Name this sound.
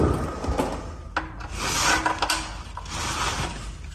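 hand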